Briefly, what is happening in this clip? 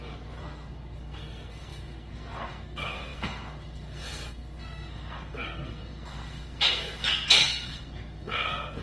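A man breathing hard under exertion.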